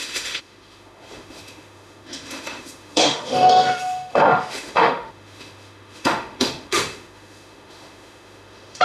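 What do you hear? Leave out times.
Leaves and stalks rustling and scraping as greens and celeriac are pushed into a heavy black pot.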